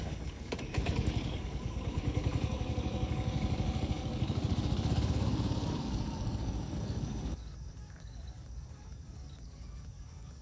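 Golf cart engine running close by: a low, pulsing chug that builds to its loudest about four and a half seconds in and cuts off abruptly about seven and a half seconds in, leaving only quiet outdoor air.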